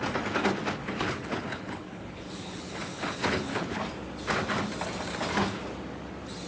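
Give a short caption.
Kobelco hydraulic excavator's diesel engine running steadily under load while its bucket pushes and scrapes against a large boulder, with repeated knocks and grinding of rock and soil.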